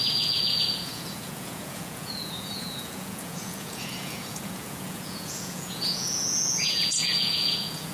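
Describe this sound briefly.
Bird calls.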